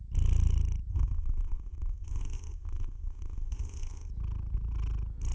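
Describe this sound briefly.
Sleeping calico cat purring close up.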